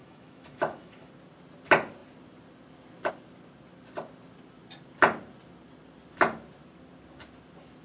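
Chef's knife chopping on a plastic cutting board, dicing pepper strips into small cubes: separate sharp knocks about once a second, uneven in spacing and strength.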